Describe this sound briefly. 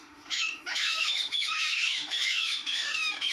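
A mixed flock of sun conures and ring-necked parakeets squawking and chattering: many shrill, overlapping calls with only brief pauses.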